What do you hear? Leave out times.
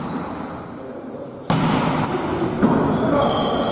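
Indoor volleyball rally.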